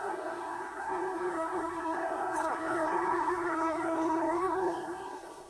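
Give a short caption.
BNSF diesel locomotive's air horn.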